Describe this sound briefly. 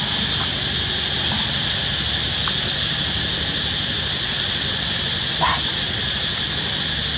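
Steady chorus of insects: a continuous high-pitched drone at an even level, with a few brief faint ticks.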